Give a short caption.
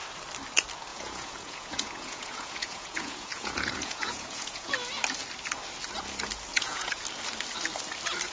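Wild boars grunting while foraging on the forest floor, with frequent crackles and rustles of leaf litter and twigs.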